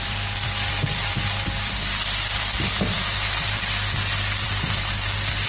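Sliced onions and whole spices sizzling in oil in a non-stick frying pan, with a few soft scrapes as a silicone spatula works them around. The onions are being sweated down with the spices toward caramelizing.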